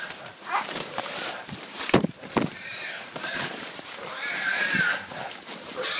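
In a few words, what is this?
pig and dogs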